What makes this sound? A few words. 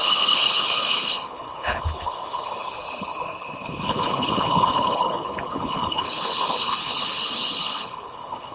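scuba regulator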